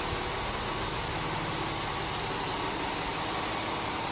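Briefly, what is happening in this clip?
Scania R450 tractor unit's 13-litre straight-six turbo diesel idling steadily.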